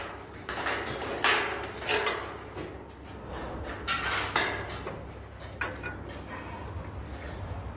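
Light-gauge steel studs and track knocking and rattling as they are handled and fitted overhead: a handful of sharp metallic clanks a second or so apart, over a steady low hum.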